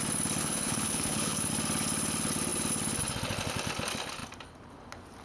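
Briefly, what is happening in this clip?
Mini bike's 6.5 hp GX200-clone single-cylinder four-stroke engine idling steadily.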